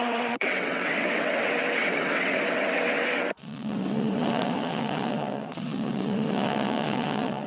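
Ocean liner and cruise ship horns in spliced clips: a steady low horn note that cuts off abruptly about three seconds in, followed by a rougher, noisier horn blast.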